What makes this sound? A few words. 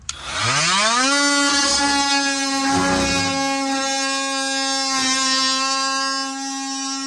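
oscillating multi-tool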